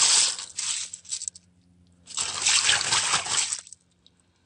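Wet gravel and pebbles raked by hand across a mesh sifting screen, rattling and scraping with water trickling through. The sound comes in two bursts, the second starting about two and a half seconds in.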